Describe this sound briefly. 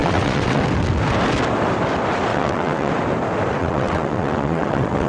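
Loud, steady wind rush buffeting the microphone of a phone carried on a moving motorcycle, with the ride's road and engine noise blended underneath.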